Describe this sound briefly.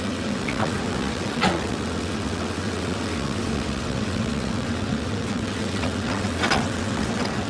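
A Caterpillar 320D hydraulic excavator's diesel engine running steadily as it works.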